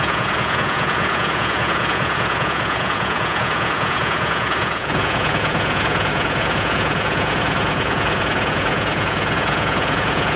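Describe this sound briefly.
Diesel farm tractor engine running under load with a rapid, steady knock, as a New Holland tractor pulls a loaded trailer through deep mud.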